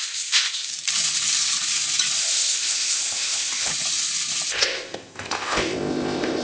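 Cauliflower and baby corn sizzling in a hot stainless steel skillet while being stirred with chopsticks, after a few shakes of a salt and pepper shaker in the first second. The sizzle stops abruptly near the end, giving way to a low rumbling noise as a door is opened.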